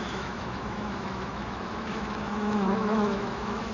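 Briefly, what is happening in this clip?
Honeybees buzzing at the hive entrance.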